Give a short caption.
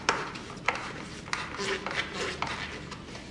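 Irregular clicks and light knocks of hand dryer parts being handled and worked with a screwdriver during disassembly.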